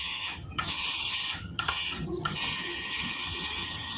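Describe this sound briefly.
Electric tattoo machine buzzing as it needles ink into skin.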